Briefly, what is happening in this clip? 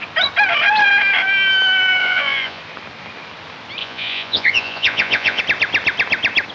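Birds singing: a string of short chirps and whistled notes.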